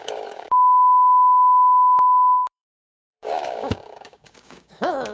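A loud, steady 1 kHz bleep tone held for about two seconds and cut off abruptly, coming right after a brief stretch of an edited loop that repeats about three times a second. After a short dead-silent gap, a few short clipped sounds with sliding, voice-like pitch follow near the end.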